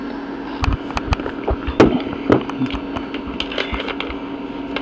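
Telephone line on hold during a call transfer: a steady hum and line noise with scattered clicks and knocks, the loudest about two seconds in.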